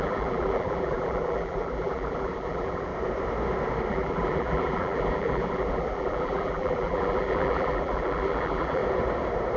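Steady rush of wind buffeting the microphone, mixed with the roll of longboard wheels on asphalt at downhill speed.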